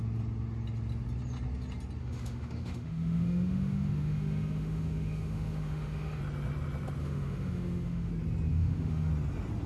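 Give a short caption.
4x4 truck engines working and revving as the trucks climb a steep, rocky hill trail one after another.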